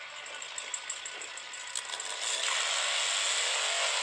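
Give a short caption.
Drag-racing sportbike and car engines revving hard and accelerating down the strip, their pitch climbing and falling as they rev and shift.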